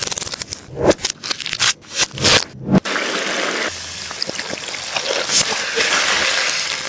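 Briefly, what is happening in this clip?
Kitchen cooking sounds.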